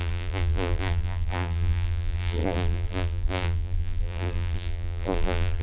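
Irregular soft knocks and rubbing, with a few louder thumps among them, from things being handled and moved close by.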